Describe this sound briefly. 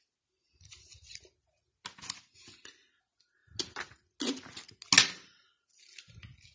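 Small scissors snipping string, amid rustling and clicking as string is threaded through a plastic drinking straw.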